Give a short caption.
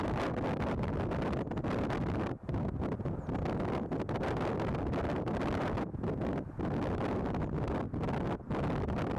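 Strong wind buffeting the microphone: a loud, continuous rumble with brief dips in level now and then.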